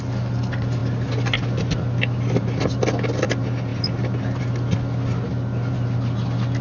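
Small clicks, taps and scratches of fingers handling a printed circuit board and its plastic screw terminal block, scattered irregularly over a steady low hum.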